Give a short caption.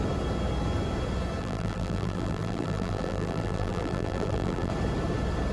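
Helicopter turbine engine and main rotor heard from inside the cockpit as it taxis across the ramp: a steady high whine over the deep beat of the rotor.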